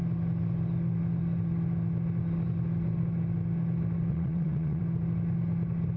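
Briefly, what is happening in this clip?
Yamaha FX SHO personal watercraft's supercharged four-stroke engine running steadily at cruising speed, a constant drone mixed with the rush of water and spray past the hull.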